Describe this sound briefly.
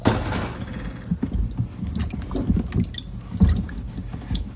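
Hands rubbing and turning apples in a plastic bowl of water: irregular wet squelches, small splashes and soft knocks of fruit against fruit and the bowl.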